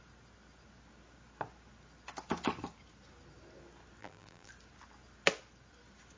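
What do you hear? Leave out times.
Irregular sharp taps and clicks of a stainless mesh strainer knocking against a plastic gold pan as the wet gravel in it is tipped out into the pan.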